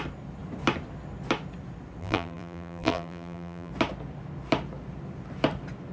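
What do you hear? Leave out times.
Chef's knife slicing eggplant into rounds on a wooden cutting board.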